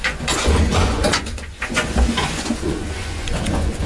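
An old passenger elevator's mechanism: a run of sharp clicks and knocks over a steady low hum.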